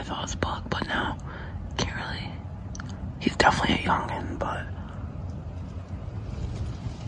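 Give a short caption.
A man whispering in short phrases, with pauses between them, over a steady low background rumble.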